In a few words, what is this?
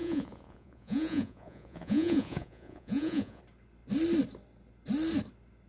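servo motor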